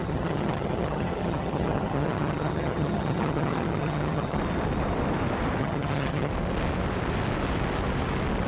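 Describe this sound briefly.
Steady wind noise on the microphone of a DJI Phantom 2 drone's onboard camera in flight, with a faint hum from the drone's motors and propellers under it.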